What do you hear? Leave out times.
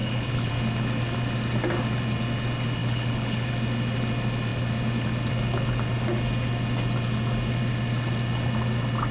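Glutinous rice pretzels deep-frying in hot oil: steady bubbling and sizzling over a constant low hum, with a few light clicks of metal tongs.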